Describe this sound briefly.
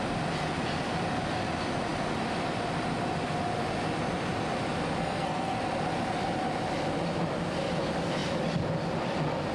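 Nagoya subway Meikō Line train running through the tunnel, heard from on board: a steady loud roar of wheels on rail, with a faint motor whine that slowly rises in pitch as the train gathers speed.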